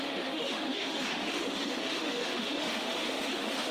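Tortilla-chip production line machinery running at full work: a loud, steady mechanical clatter with a fast, even rattle.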